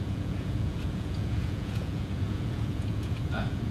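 Steady low rumble and hum of room noise in a lecture room, with faint voices starting near the end.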